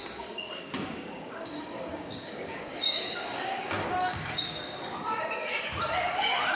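Basketball game play on a hardwood gym floor: sneakers squeaking in many short, high chirps as players cut and stop, a ball bouncing a few times, and voices calling out in the echoing hall.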